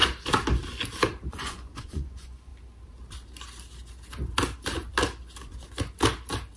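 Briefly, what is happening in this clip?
A deck of Rider-Waite tarot cards being shuffled by hand: quick runs of soft clicks and rubs as the cards slide over each other.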